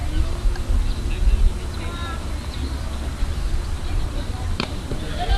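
Wind rumbling on an outdoor microphone, with faint distant voices from the field and stands. About four and a half seconds in comes a single sharp pop, a pitched baseball landing in the catcher's mitt, and a voice rises just after it.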